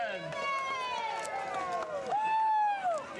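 Audience, many of them children, cheering and yelling. Several high voices overlap, with one loud drawn-out yell near the end.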